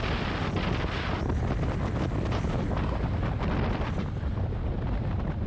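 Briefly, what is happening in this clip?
Wind buffeting the microphone of a moving motorcycle, over the low rumble of its engine.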